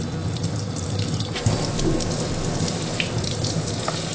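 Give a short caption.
Kitchen tap running, its stream splashing over a plastic ice-pop mould and into the sink to loosen the frozen ice pops from the mould.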